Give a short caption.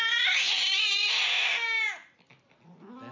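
Domestic cat yowling in distress at being restrained for an injection.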